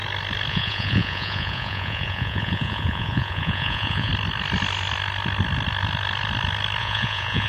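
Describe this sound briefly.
Steyr 8073 tractor engine running steadily under load while pulling a plow through a field, heard from a distance, with gusts of wind buffeting the microphone.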